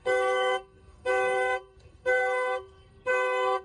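Car alarm of a 2005 Infiniti G35 sounding through the horn: four even horn blasts, each about half a second long, one a second, stopping near the end. It is a faulty alarm that the owner says won't stop.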